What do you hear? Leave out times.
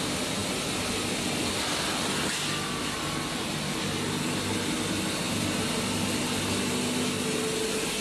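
Machinery of a stainless steel welded-pipe mill running steadily, a low hum under a broad hiss.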